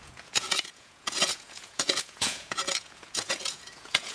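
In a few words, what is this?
digging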